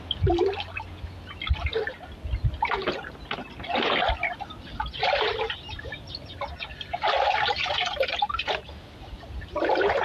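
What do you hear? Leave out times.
A hand stirring molasses and microbe solution in a plastic drum.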